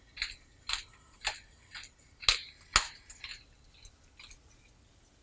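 Hand-twisted wooden pepper mill grinding black peppercorns: a run of short grinding strokes, about two a second, that stops about four and a half seconds in.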